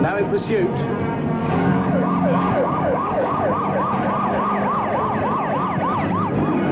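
Police car siren in a fast yelp, rising and falling about three to four times a second; it starts about one and a half seconds in and stops near the end.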